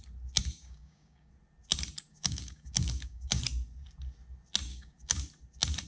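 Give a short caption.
Light metallic taps of a brass-tipped hammer on the wrist pin of a jet ski piston, driving the pin out of the piston.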